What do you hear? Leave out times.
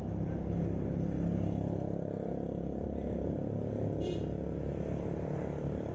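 Vehicle engine running while driving along a street, its pitch shifting a few times as it speeds up and eases off, over a steady road and wind noise.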